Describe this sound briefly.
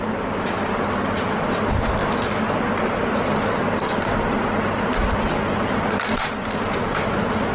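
Scattered plastic clicks and clacks of toy spring airsoft and dart guns being handled and worked, with a few louder, sharper snaps spread through.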